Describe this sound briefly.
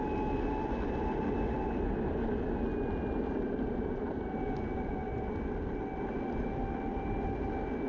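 Backfire Zealot electric skateboard's motors whining steadily at riding speed over a dense low rumble of the wheels rolling on pavement. The whine rises a little in pitch.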